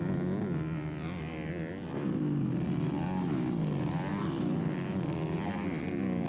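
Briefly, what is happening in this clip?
Several racing dirt bikes' engines revving up and down as the bikes ride the course, with overlapping engine notes rising and falling in pitch.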